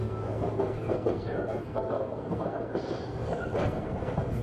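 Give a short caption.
Tobu 8000 series motor car (MoHa 8850) accelerating.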